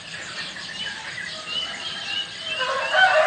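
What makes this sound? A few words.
rooster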